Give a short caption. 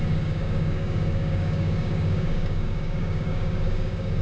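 Engine of a snow-plowing machine running under load, its pitch rising and falling as it speeds up and slows.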